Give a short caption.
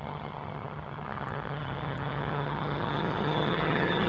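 Scania V8 truck engine pulling along the road.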